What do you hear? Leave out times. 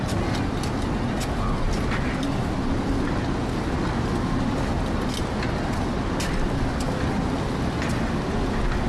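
Steady rumbling wind noise on the microphone with surf behind it, and scattered light clicks.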